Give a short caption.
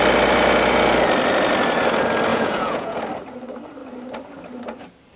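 Bernina B 790 sewing machine stitching the hem of a cotton napkin.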